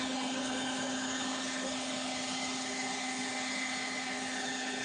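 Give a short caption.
Radio-controlled Hirobo JetRanger model helicopter hovering: its engine and rotor give a steady, even-pitched whine that holds the same note.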